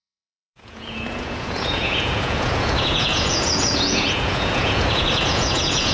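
About a second of silence, then a woodland ambience fades in: a steady background hiss with songbirds chirping in short, quick runs of high notes, repeated several times and growing slowly louder.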